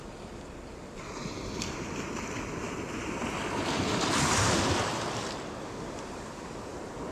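Surf washing on a beach, with wind buffeting the microphone. The wash swells to its loudest about three and a half to four and a half seconds in, then eases off.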